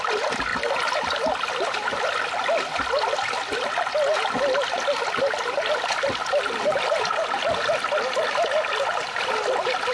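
Shallow stream bubbling and trickling over rocks close by, a steady gurgle, with some splashing from people wading through the water.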